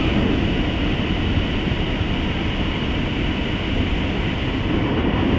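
Hot air balloon's propane burner firing in one long, steady blast: a loud, even roar.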